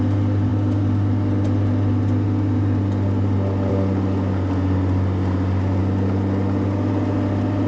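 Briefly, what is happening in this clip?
Peterbilt semi-truck's diesel engine running, heard from inside the cab.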